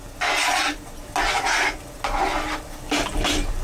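Metal spoon stirring a thick mixture of cream of chicken soup, canned green beans and corn in a plastic bowl: four separate strokes of about half a second each.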